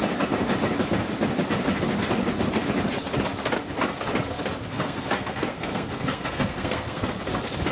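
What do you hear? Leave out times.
Steam train heard from on board, running with a steady rumble and wheel rattle.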